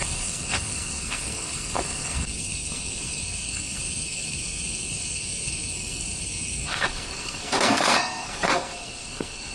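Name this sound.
firewood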